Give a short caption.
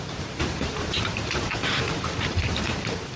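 Someone eating by hand from a steel plate: quiet chewing with irregular lip smacks and small sharp clicks.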